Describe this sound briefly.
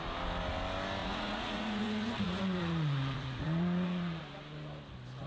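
Volkswagen Golf Mk2's engine revving hard and backing off as the car is thrown through a slalom of cones.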